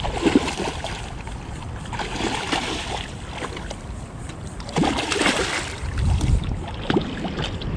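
A hooked snook thrashing and splashing at the water's surface as it is brought to the shore, in three bouts: about half a second in, around two and a half seconds in, and around four and a half to five and a half seconds in.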